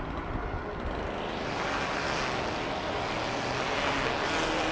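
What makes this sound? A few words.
road traffic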